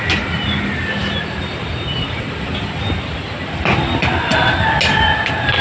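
Scattered knocks and rustles of hand weeding and a small tool working grass and soil, the sharpest knock about three and a half seconds in. Faint bird calls in the background.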